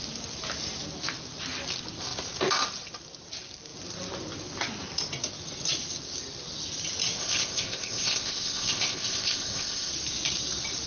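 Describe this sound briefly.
Satay skewers grilling over glowing charcoal: a steady sizzle with scattered crackles and pops.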